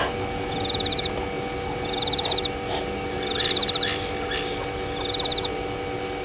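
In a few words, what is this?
bird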